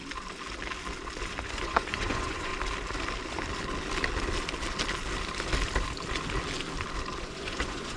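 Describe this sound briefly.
Electric scooter's small semi-off-road tyres rolling over a wet, muddy forest track: a steady wet hiss and crackle.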